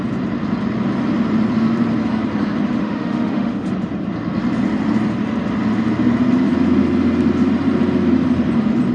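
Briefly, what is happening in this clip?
Scania N113CRB city bus heard from inside the rear of the cabin while driving: its diesel engine runs steadily under way, its pitch rising and falling as the bus pulls and eases off, with a few light rattles.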